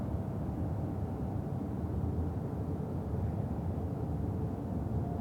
Reuterstrasse: Balcony Recordings of Public Actions - Friday Night Day 07
I didn't know that the two churches across the street do not chime their bells at midnight.
No I do, after recording during the most silent Friday night I have ever witnessed in my neighbourhood (it's been 12 years).
On a Sony PCM D-100